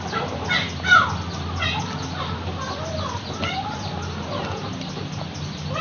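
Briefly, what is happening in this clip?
Animal calls in the background: many short chirping calls that rise and fall in pitch.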